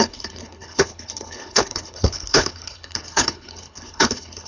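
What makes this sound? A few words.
bicycle engine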